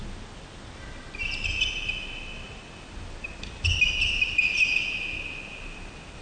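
Badminton players' court shoes squeaking on the sports-hall floor in two short stretches, with a few sharp smacks about two thirds of the way in, typical of racket hits on the shuttlecock.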